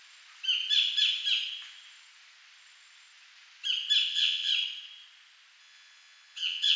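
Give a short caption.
Collared kingfisher calling.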